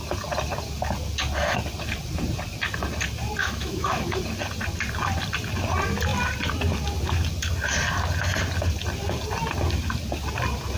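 Close-up eating sounds: wet chewing and lip smacks, and fingers squishing and mixing rice with curry on a steel plate, heard as a string of short, sticky clicks.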